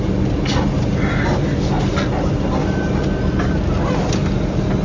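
Diesel engine of a Mitsubishi Fuso Panther bus running steadily at low speed, heard from inside the cabin as a low hum. A brief high tone sounds about three seconds in.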